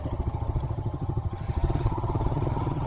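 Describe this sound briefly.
Royal Enfield Himalayan's single-cylinder engine running under way, a steady, fast-pulsing exhaust note.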